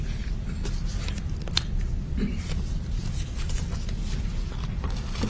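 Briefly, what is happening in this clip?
Sheets of paper being leafed through and shuffled at a lectern.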